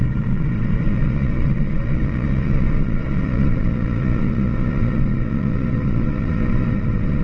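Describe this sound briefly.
Kawasaki ZZR-1200's inline-four engine running at steady cruising revs with wind rushing past the bike.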